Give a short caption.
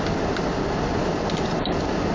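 Steady in-cabin noise of a stopped car idling.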